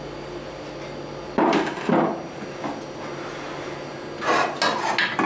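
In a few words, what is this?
wooden spoon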